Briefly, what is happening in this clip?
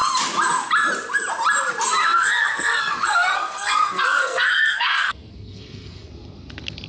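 A crowded pen of golden retriever puppies yapping, whining and yelping all at once, many overlapping high calls.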